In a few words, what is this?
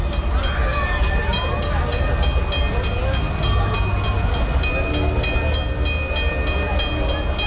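crossing bell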